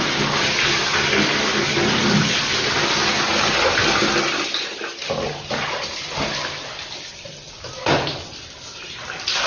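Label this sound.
water tap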